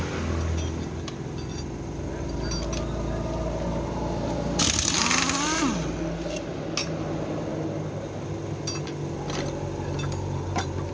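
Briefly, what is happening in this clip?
Metal tools and sockets clinking against each other and the scooter's kick-starter assembly, over a steady mechanical drone.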